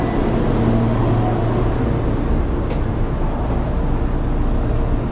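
Steady low hum and noise of an electric commuter train standing at a platform with its doors open, with a brief high tick about three seconds in.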